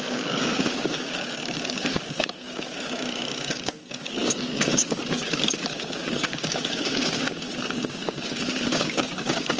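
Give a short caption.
YT Jeffsy full-suspension mountain bike rolling fast over a dirt and leaf-covered trail: steady tyre and trail noise with constant clatter and rattle from the bike over bumps.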